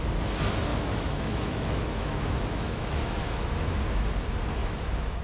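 Steady, wind-like cinematic noise with a deep rumble underneath, swelling briefly in a whoosh about half a second in.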